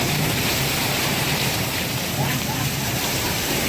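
Heavy wind-driven rain pouring down in a storm, a steady loud wash of noise.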